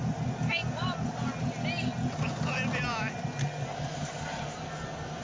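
Ski boat engine running steadily at low speed, a low even hum, with high-pitched voices calling over it in the first half.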